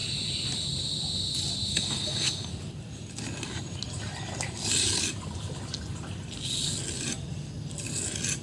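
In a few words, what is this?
knife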